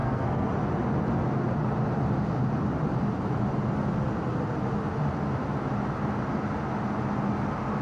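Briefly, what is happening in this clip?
MTR Island Line M-Train pulling into the station and slowing to a stop beside the platform, with steady running and rolling noise.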